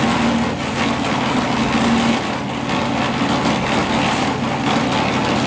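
Small engine of a portable drum concrete mixer running steadily, a constant low hum.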